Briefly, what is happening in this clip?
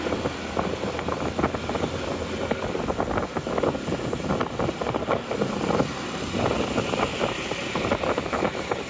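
Road noise heard from inside a moving car: engine and tyres running steadily, with many small knocks and rattles.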